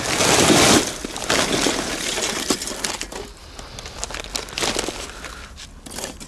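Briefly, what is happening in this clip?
Irregular crinkling and crumpling handling noise.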